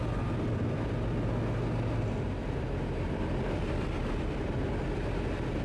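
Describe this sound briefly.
Cockpit noise of a Tecnam P2002-JF light aircraft on final approach.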